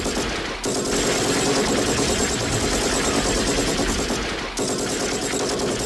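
Rapid automatic gunfire in a continuous stream of shots, briefly dipping about a second in and again just before five seconds.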